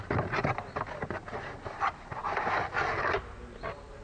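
Packaging of a new cabin air filter being handled and opened: irregular rustling and crinkling with a few sharp clicks, busiest and loudest about two and a half to three and a half seconds in.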